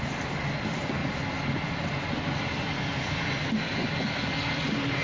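A football kicked on grass: one short, sharp thud about three and a half seconds in, with a couple of lighter knocks after it, over a steady background rumble.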